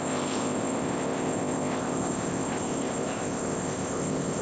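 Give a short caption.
N700-series Tokaido Shinkansen train running slowly into the platform and braking to a stop: a steady rush of wheel and running noise with a thin high whine held over it.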